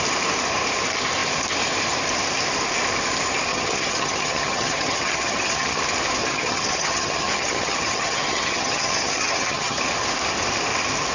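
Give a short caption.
Steady rain drumming on a corrugated metal roof: a dense, even patter of fine ticks that neither rises nor falls.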